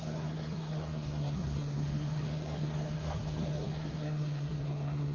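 An off-road 4x4's engine stepping up to raised revs at the start and held there in one steady, even drone, working against a winch line in deep mud.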